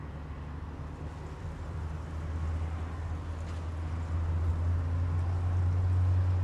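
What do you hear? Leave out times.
Driving noise of a car heard from inside the cabin.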